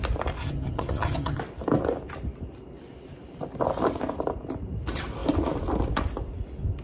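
Chopped potato, carrot and celery pieces being dropped and pushed by hand into a glass baking dish, with irregular light knocks and clatter against the glass and the plastic container.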